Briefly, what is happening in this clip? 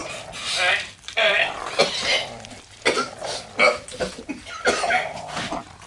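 Men's non-speech vocal noises while eating.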